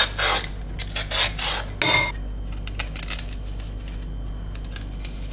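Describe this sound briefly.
Pears being peeled and cored by hand over a glass bowl: short scraping strokes of a blade through the fruit.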